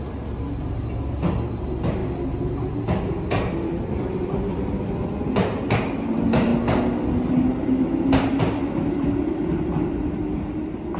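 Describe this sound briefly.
Tobu 10000-series electric train pulling out of the station and picking up speed. The traction motors whine with a slowly rising pitch over the rumble of the running gear. Paired clacks of the wheels crossing rail joints come closer together as the train gathers speed.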